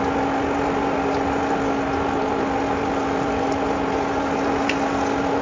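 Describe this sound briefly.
Chicken pieces frying in hot oil in a steel pan: a steady sizzle over a constant hum from the induction cooktop.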